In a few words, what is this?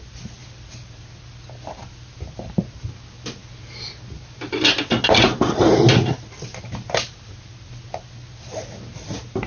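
embroidery stitching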